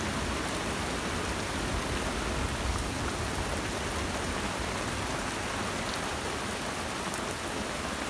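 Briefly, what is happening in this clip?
Steady rain falling through forest during a thunderstorm, with thunder rolling in.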